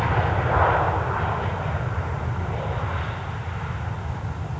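Airliner's engines rumbling as it passes, the sound slowly fading.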